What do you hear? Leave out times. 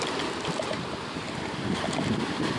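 Steady outdoor rushing noise of wind on the microphone, with light scattered clicks and crackles from the handheld plastic cup.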